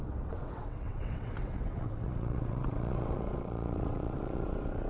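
Motorcycle engine running while riding, with heavy wind rumble on the microphone; a clearer engine tone comes up about three seconds in.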